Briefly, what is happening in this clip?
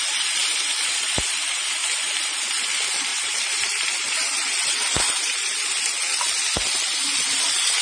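Spice-marinated fish steaks sizzling as they shallow-fry in oil on a flat griddle pan.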